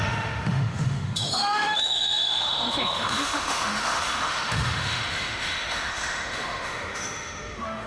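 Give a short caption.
Basketball game play on a hardwood gym floor: the ball bouncing and players calling out to each other, echoing in the hall.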